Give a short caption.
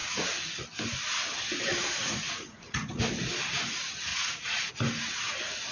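Steady rubbing and scraping, with a few light knocks along the way.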